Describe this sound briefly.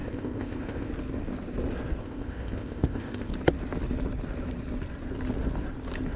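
Mountain bike rolling along a dirt trail.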